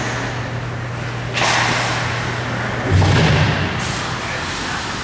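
Ice hockey play at rinkside: a sudden noisy burst, then a heavy thud against the boards and glass a second and a half later.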